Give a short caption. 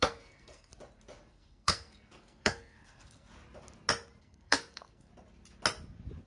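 About a dozen sharp hatchet blows chopping into a rosewood block, spaced irregularly.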